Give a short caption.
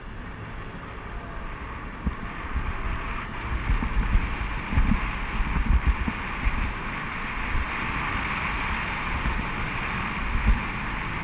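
Wind rumbling and buffeting on a GoPro's microphone during a bicycle ride, over a steady hiss of road and traffic noise.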